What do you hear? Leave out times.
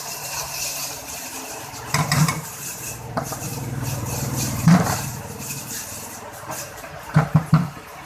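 Handheld plastic vegetable corer twisted into a pointed gourd (parwal), scraping out the seeds and flesh in long rasping spells. A few sharp knocks come in between, the loudest in the later part.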